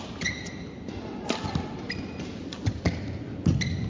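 Badminton rally: rackets striking the shuttlecock with sharp hits every second or two, and court shoes squeaking on the court mat between shots.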